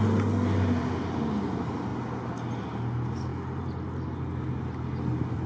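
Road traffic: passing SUVs with engine and tyre noise, loudest at the start and easing off as they drive away.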